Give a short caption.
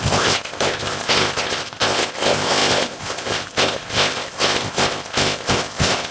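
Plastic bag liner crinkling and crunching with mushroom substrate as it is packed into a plastic crate.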